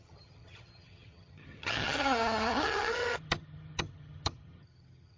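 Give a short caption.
Cordless drill driving a screw through a tent's steel D-ring into wooden decking, its motor whine dipping in pitch under load and rising again.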